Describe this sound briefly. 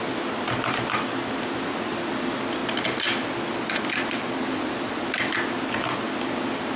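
Computer keyboard keys pressed one at a time and in short runs, sharp separate clicks.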